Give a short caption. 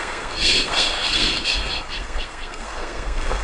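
Small lake waves lapping on a pebble shore in repeated swells, with a low wind rumble on the microphone.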